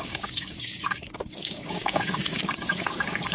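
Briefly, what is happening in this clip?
A thin stream of tap water running into a stainless-steel sink, quiet, with faint rubbing and drips as a plastic display bezel is wet-sanded by hand with 1500-grit sandpaper.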